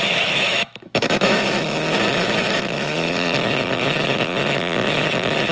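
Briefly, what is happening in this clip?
Sputter-Box, a homemade noise box whose spring-fitted wires are pressed against a piezo element and played through an amplifier, giving harsh, sputtering noise in stop-start bursts.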